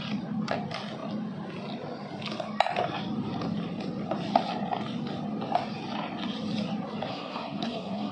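Steel ladle stirring foamy milk and soda in a stainless steel pot: continuous scraping and sloshing, with a few sharp clinks of the ladle against the pot.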